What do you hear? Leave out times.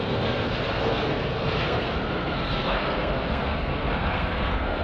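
Boeing 747 VC-25A's four turbofan engines on landing approach: a steady jet rumble with a high whine that slowly falls in pitch.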